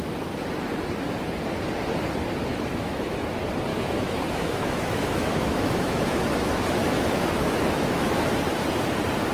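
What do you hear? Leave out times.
Ocean surf breaking and washing ashore.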